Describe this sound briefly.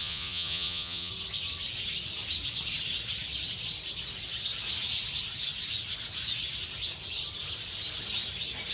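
Many small birds chattering together in the trees: a dense, high-pitched twittering of overlapping calls without a break. A few lower, separate calls stand out now and then.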